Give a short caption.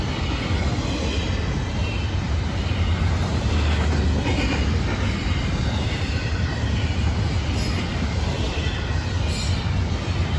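Double-stack intermodal freight train's well cars rolling past close by: steady rumble of steel wheels on the rails, with a faint wavering high wheel squeal.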